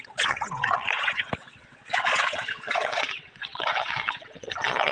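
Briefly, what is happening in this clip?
A large fish thrashing in shallow muddy paddy water, making about five loud splashes in separate bursts, with water trickling and sloshing between them.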